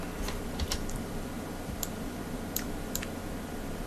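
About six faint, sharp clicks scattered over a few seconds, from working a computer's mouse and keys, over a low steady hum.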